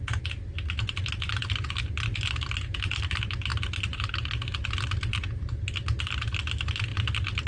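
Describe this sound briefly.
Fast typing on a custom 65% mechanical keyboard with an aluminum plate, lubed-and-filmed Banana Split linear switches and PBT keycaps: a dense, steady clatter of keystrokes.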